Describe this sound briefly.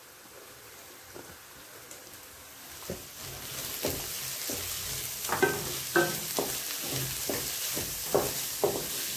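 Chopped vegetables sizzling in olive oil in a kadhai, stirred with a wooden spatula that scrapes and taps irregularly against the pan.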